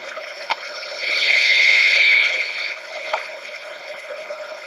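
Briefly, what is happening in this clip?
Scuba diver breathing through a regulator underwater.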